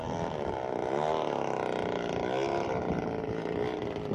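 A motor or engine running continuously, its pitch wavering up and down.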